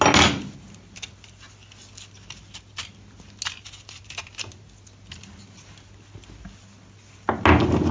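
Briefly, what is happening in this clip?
Knife blade prying and scraping the nickel tabs off 18650 lithium-ion cells in a Makita BL1830 battery pack, with irregular metallic clicks, clinks and scrapes.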